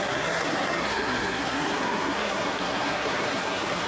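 Motorboat engine running steadily under load, pushing upstream against the flood current, with a steady rush of water and wind.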